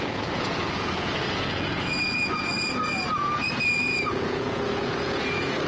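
Steady wind and road noise on a Yamaha scooter rider's camera microphone while riding in slow city traffic. A high, thin squeal comes in for about two seconds near the middle.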